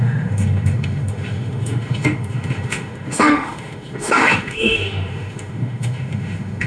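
Hand rubbing spices into raw fish pieces on a steel plate: soft wet squishing, with a few short clinks on the plate, the two loudest about three and four seconds in.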